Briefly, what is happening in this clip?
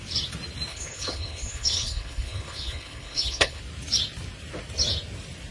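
Small birds chirping.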